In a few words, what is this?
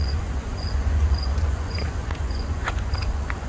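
cricket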